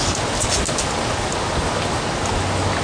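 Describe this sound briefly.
Pit bull eating french fries off a concrete patio: faint, irregular clicks and smacks of chewing and licking, over a steady outdoor hiss.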